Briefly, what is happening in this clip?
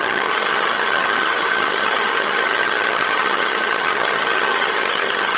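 Steady mechanical whirr of a film projector running, with a constant high whine over it and no other sound.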